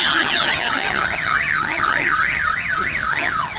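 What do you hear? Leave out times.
A shrill, siren-like tone sliding up and down in pitch. It begins as a few separate rising whoops.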